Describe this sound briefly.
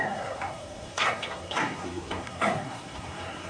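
Wrench tightening the bolt of a steel pipe clamp on a concrete pump delivery line: irregular metal clicks and clanks.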